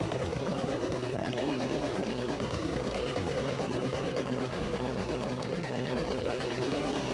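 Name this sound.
car engine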